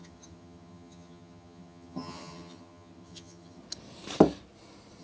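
Light metal clicks of a nut being worked by hand on a bolt of a Ransomes Ajax reel mower's roller bracket. A short rustle comes about one and a half seconds in, and a louder thump about four seconds in.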